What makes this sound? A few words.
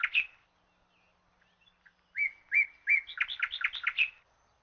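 bird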